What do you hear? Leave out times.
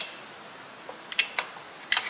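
Open-ended spanner clinking on the steel flange nuts of a Ferguson FE35 rear axle housing as they are done up by hand. The metallic clicks are irregular.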